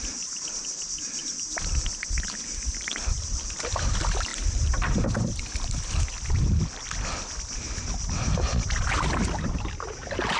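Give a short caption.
A mesh fishing net being hauled through mud and shallow river water: repeated wet sloshing and splashing swells with scattered clicks from the netting and gear, over a steady high-pitched insect drone.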